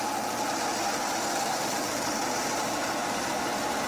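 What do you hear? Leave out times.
Small paddy tractor's engine running steadily under load as it drives a rotary water-channel cutting head through flooded rice-field mud.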